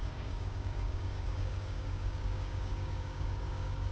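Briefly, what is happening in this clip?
Rasonic wall-mounted split air conditioner running.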